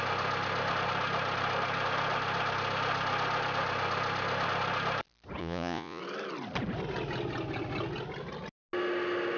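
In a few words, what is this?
engine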